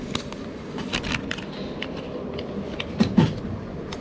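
Scattered light clicks and clinks of tea glasses and spoons over a steady low hum of background noise, with a louder clatter about three seconds in.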